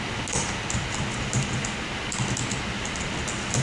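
Computer keyboard being typed on: irregular, scattered keystrokes, the loudest about half a second in.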